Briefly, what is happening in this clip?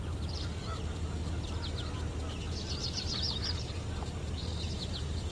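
Waterfowl calling.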